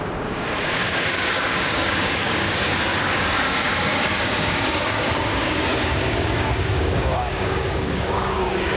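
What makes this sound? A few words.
jet engine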